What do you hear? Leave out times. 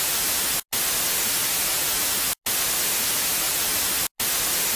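Television static.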